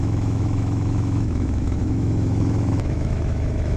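Harley-Davidson Low Rider S's Twin Cam 110 V-twin with an aftermarket Fab 28 exhaust, running under way on the road. Its note steps up about three seconds in.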